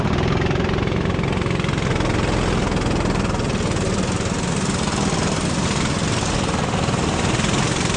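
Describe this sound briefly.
Go-kart engine running steadily under way.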